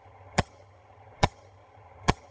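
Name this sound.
pistol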